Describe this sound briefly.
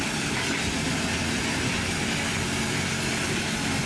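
CAT 320D excavator's six-cylinder diesel engine running steadily while the machine digs and loads earth, with a few short knocks scattered through.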